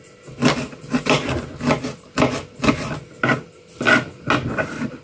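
Kitchen knife slicing garlic cloves on a plastic cutting board: an irregular string of sharp taps and scrapes, about two a second, that stops near the end.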